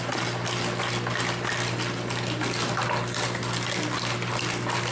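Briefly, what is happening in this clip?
A plastic spoon stirring a caustic soda solution in a plastic basin, giving irregular light scrapes and clicks as the caustic soda flakes dissolve in coconut milk and detergent, over a steady low hum.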